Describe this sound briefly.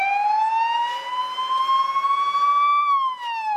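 Fire engine siren sounding a wail.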